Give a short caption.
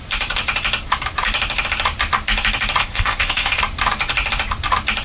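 Typing on a Motospeed CK61 60% mechanical keyboard.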